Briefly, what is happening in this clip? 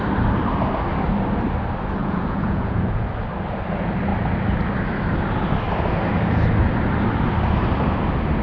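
Steady engine drone, unchanging throughout, over a constant rushing outdoor noise.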